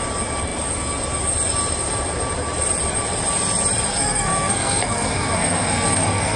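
Steady idling engine noise, a constant high whine over a low hum, from the bus and airliner standing on the apron.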